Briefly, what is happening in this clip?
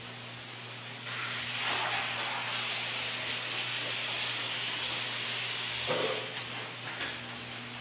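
A bath scrubber rubbing over soapy skin, rasping on and off, with a few short clicks, over a steady low hum and hiss.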